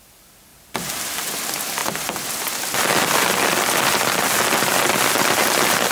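Heavy rain falling and pattering on the ground and foliage. It starts suddenly about half a second in, with a few separate drops standing out, then gets louder and denser about two and a half seconds in.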